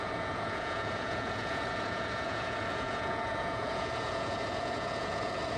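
Csepel RF 50/1250 radial arm drill running with its spindle turning at 710 RPM: a steady machine hum with several faint steady tones.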